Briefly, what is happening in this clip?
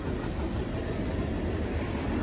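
Freight cars of a long manifest train, covered hoppers and boxcars, rolling past close by: a steady rumble of steel wheels on rail with clickety-clack over the joints.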